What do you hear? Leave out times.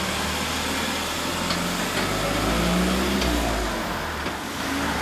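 Kawasaki Zephyr 750's air-cooled inline-four engine idling steadily through an aftermarket muffler.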